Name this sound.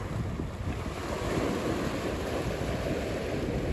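ocean waves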